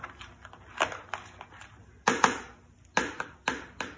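About five light, irregular clicks and taps of a plastic straw knocking against a plastic tub as it is drawn through shaving cream and lifted out.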